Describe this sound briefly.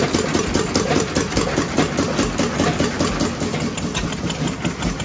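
An old stationary engine running steadily, its exhaust and moving parts beating in a rapid, even rhythm.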